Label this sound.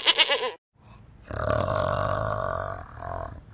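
animal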